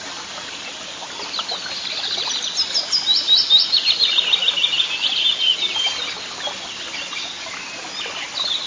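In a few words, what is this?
songbird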